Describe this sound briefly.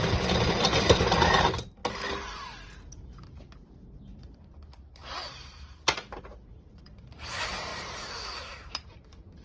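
Corded DeWalt drill with a step drill bit cutting a hole into an aluminium charge pipe, its motor whine wavering as the speed changes.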